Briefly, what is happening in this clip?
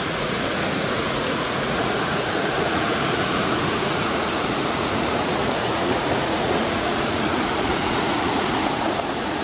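Mountain creek rushing over rocks: a steady water rush that grows steadily louder as it is approached.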